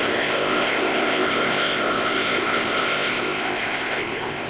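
Turbine-powered scale model of a Lama helicopter flying overhead: a steady, high-pitched turbine whine over the rotor noise, growing fainter near the end.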